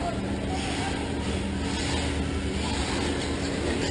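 Stock Traxxas Slash electric RC trucks running around an indoor dirt track, heard as a steady, even mix of motor and tyre noise in a large hall, with a low steady hum underneath.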